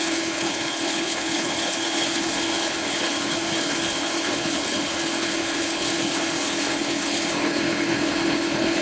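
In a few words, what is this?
air ratchet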